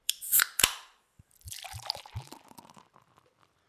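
Beer being opened and poured into a glass: three sharp clicks in the first second, then about a second and a half of fizzing with a few low glugs that fades away.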